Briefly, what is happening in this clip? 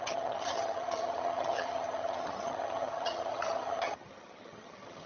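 Metal ladle stirring food in a wok, clinking and scraping against the pan about a dozen times over a steady sizzle of the braising sauce and rush of the gas burner.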